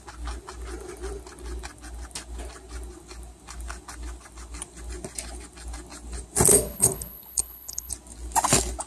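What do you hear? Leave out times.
Guinea pig biting into and chewing a raw carrot.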